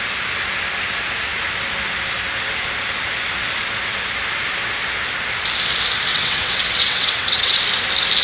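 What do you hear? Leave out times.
HO scale model freight train rolling along the track.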